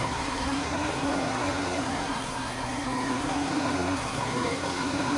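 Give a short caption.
Vacuum cleaner running steadily: an even, unbroken drone with a strong low hum tone under a wide rushing noise.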